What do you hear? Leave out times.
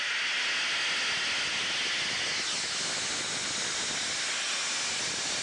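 Steam locomotive 60163 Tornado, a Peppercorn A1 Pacific, blowing off steam.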